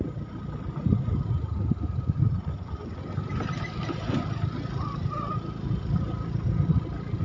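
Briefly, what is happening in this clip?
Motorcycle engine running steadily as the bike is ridden along an unpaved dirt road.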